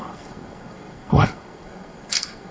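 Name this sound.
male voice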